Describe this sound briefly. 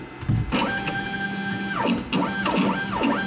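Small clicks and taps of a router bit being changed.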